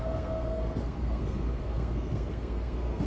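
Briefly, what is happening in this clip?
Washington Metro railcar heard from inside the cabin while running: a steady low rumble of the car in motion.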